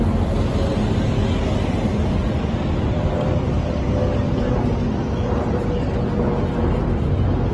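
City street ambience: a steady low rumble of traffic with no single sound standing out.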